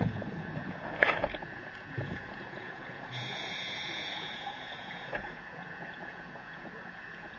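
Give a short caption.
Scuba diver breathing through a regulator underwater.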